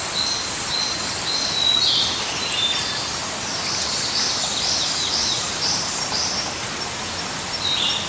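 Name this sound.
songbird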